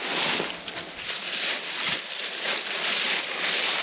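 Footsteps scuffing and crunching through dry leaves and over rock in uneven steps while scrambling down a steep, slick slope, with a couple of sharp knocks in the first second.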